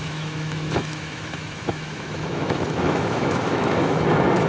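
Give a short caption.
A morning glory firework burning with a steady crackling, sputtering noise as it throws sparks.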